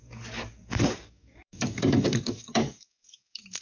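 Metal knocks and clunks as the negative cable's terminal clamp is fitted onto the post of a car's auxiliary battery: one sharp knock about a second in, a cluster of several around two seconds, and another near the end.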